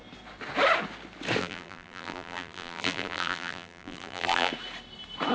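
Safari Seek 45-litre nylon backpack being handled: a zipper drawn and straps and fabric rustling, in about five short bursts.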